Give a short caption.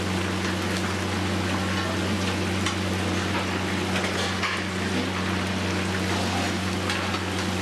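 Chicken pieces deep-frying in hot oil in a kadai, a steady sizzle throughout, with a steady low hum beneath it. A few sharp clicks come from the slotted metal spoon knocking against the pan.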